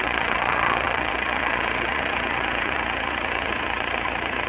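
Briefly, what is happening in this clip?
Steady mechanical drone of a coal-fired thermal power plant running.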